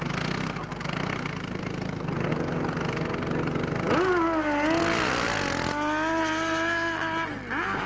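Drag-racing motorcycle engine running at the start line, then launching: about four seconds in the revs climb sharply and fall back. After that the engine holds a high steady pitch under hard acceleration, dipping and rising again near the end as it changes gear.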